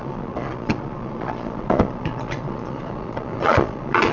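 Trading cards and small cardboard card boxes handled on a wooden desk: a few light clicks and taps, and a brief scrape near the end as a box is set down. A faint steady low hum runs underneath.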